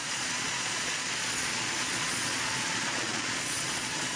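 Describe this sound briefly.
Vertical band saw running steadily as it cuts lengthwise through a log being fed past the blade: an even, hissing machine noise with a faint steady whine.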